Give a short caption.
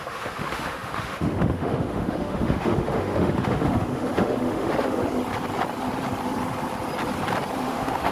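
Wind rushing over the microphone held at the window of a moving bus, mixed with the bus's engine and tyre noise on the highway.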